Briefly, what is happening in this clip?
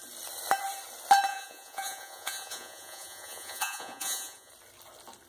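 Steel ladle scraping and clinking against a steel kadai.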